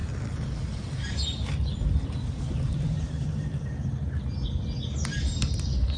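Outdoor ambience: an unsteady low rumble with a few faint bird chirps and some faint ticks.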